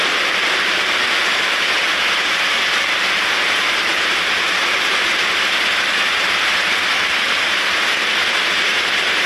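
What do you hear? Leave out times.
Heavy rain pouring onto a street and the parked cars along it: a loud, steady, even hiss of downpour.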